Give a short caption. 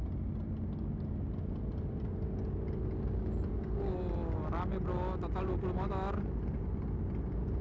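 A motorcycle engine running under way, its pitch easing down slightly.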